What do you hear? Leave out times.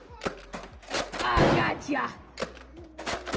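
Nerf dart blaster fired again and again: a long, uneven run of sharp plastic snaps and clacks that ends with the magazine empty.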